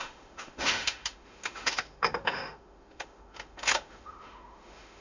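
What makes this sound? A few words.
rifle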